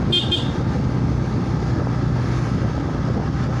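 Steady engine hum and road noise of a vehicle moving along a mountain road, heard from on board. A short high toot comes about a third of a second in.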